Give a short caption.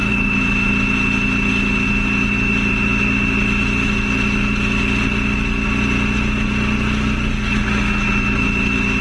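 Vehicle engine running steadily at freeway cruising speed, its drone holding one pitch, with a constant high whine above it and a rush of road and wind noise.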